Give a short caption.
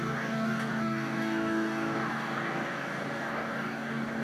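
Small single-cylinder engine of a walk-behind gas lawn mower running steadily while the mower is pushed across the grass cutting, its level rising and falling slightly as it moves.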